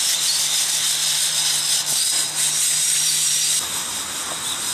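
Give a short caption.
Coffee beans tumbling in a hand-shaken wire-mesh roaster over campfire embers: a steady dry rattling hiss in three long spells. Each spell stops suddenly, and the short pauses between them hold a few sharp clicks and taps.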